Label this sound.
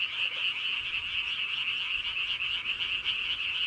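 frog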